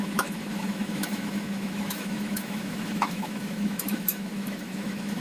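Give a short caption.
A metal spoon clinking lightly against a stainless steel bowl while stirring: a handful of soft, irregular clicks over a steady low hum.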